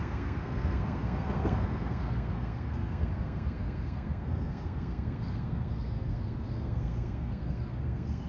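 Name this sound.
bird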